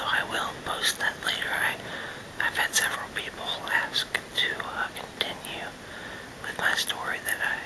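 A man whispering, reading a story aloud in a soft, steady whisper.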